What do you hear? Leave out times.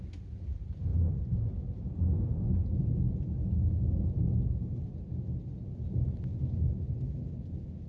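A long peal of thunder rumbling low.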